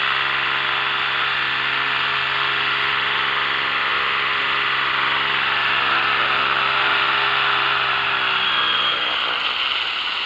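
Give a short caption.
Electric-converted RC tandem-rotor helicopter, driven by an Aveox 40 brushless motor, running with a steady whir of motor and rotors while hovering.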